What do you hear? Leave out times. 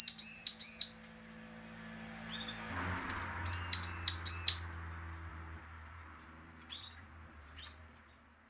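Caged bar-winged prinia (ciblek) singing.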